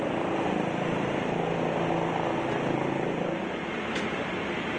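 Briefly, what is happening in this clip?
Steady roar of highway traffic, with the low, even hum of a heavy-duty tow truck's engine running underneath.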